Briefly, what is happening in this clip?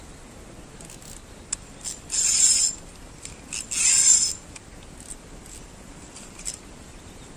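Spinning reel being cranked on an ultralight fishing rod, its mechanism giving faint quick ticks.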